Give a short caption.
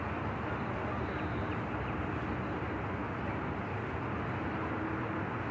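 Steady outdoor ambient noise: an even low rumble with a hiss over it, with no distinct separate events.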